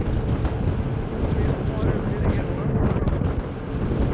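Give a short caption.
Jet boat's 6.2-litre V8 running steadily under way, a constant engine drone with a faint steady hum. Wind buffets the bow-mounted microphone and water rushes past the hull.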